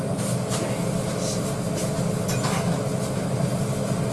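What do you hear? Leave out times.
Steady low hum of running kitchen appliances by the cooktop, with a few light clicks of chopsticks and a metal strainer against the saucepan.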